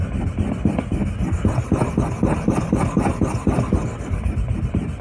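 Ontario RAT 2 knife's D2 steel blade stroked back and forth on a wet whetstone: a grinding rasp repeating about four strokes a second, as the second side of the edge is reprofiled toward an apex.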